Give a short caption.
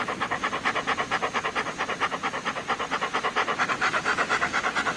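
A dog panting quickly and steadily, breath after breath, without a pause.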